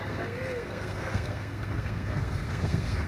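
Steady wind noise on the microphone and water washing along a sailing yacht's hull. A person gives a short rising-and-falling exclamation right at the start, and a fainter one comes about half a second in.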